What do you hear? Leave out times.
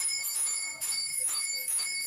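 Temple bells ringing loudly and continuously with rapid, even strokes, the ringing that accompanies an aarti lamp offering.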